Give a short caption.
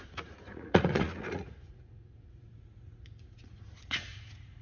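A few scrapes and knocks as a flat-screen TV is handled and turned around on a steel workbench.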